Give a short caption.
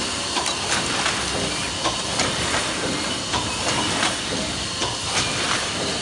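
Bobst SP 1260 E platen die-cutting press running in production: a steady hiss with a regular mechanical clatter as the machine cycles sheets through.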